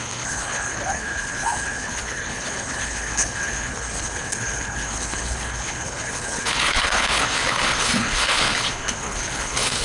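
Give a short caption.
A steady, high-pitched insect trill, faint throughout.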